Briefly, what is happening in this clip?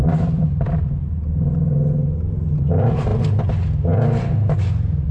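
Straight-piped 2023 Toyota GR86's 2.4-litre flat-four engine and exhaust heard from inside the cabin while driving: a loud low drone, with short sharp blips of exhaust rasp now and then.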